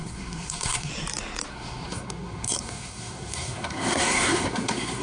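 Scattered clicks and knocks from handling the 1980 Electrolux Olympia 1 vacuum's wand and power nozzle, with the motor not running. The sharpest click comes about four seconds in, followed by a short burst of noise.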